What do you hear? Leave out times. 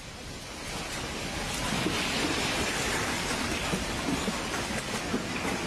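Supermarket shelving and the goods on it rattling in a loud, continuous rumble during earthquake shaking.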